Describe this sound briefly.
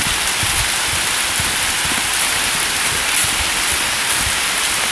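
Rain falling steadily on the autumn foliage of a forest, an even hiss of drops on leaves.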